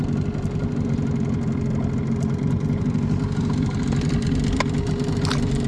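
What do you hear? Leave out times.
Boat motor running steadily at low trolling speed, with a few faint clicks and knocks over the drone.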